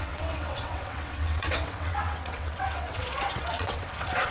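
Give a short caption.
Metal spatula stirring mushrooms sautéing in a pan.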